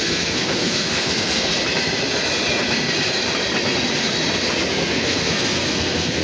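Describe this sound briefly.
Norfolk Southern manifest freight train's tank cars and covered hoppers rolling past close by, steel wheels running on the rails.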